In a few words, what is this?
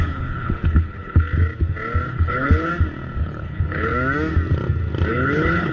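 dirt bike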